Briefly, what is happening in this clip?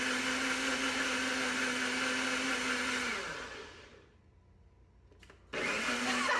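NutriBullet blender motor running steadily as it mixes egg and cream cheese pancake batter.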